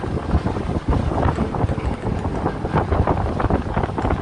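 Wind buffeting the microphone in uneven gusts aboard a small open boat under way, over the rush of choppy water.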